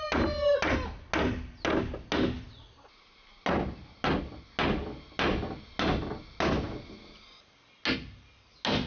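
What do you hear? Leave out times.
Hammer driving nails into wooden slats.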